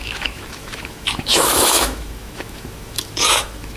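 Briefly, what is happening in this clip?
Close-miked wet chewing and mouth clicks of someone eating spicy chewy noodles in broth with pig's feet.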